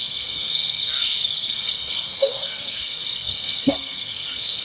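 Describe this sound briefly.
Steady chorus of insects: several high trilling tones, one of them pulsing rapidly.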